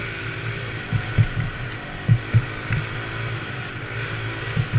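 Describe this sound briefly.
Dirt bike engine being ridden, revving up and down through the throttle changes of trail riding. Sharp knocks and thumps come at irregular moments as the bike hits bumps.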